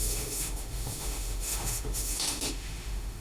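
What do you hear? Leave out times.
A steel ladle stirs hot milk in a stainless steel pot, scraping and clinking against the metal, while lemon juice curdles the milk.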